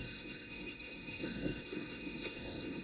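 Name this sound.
insects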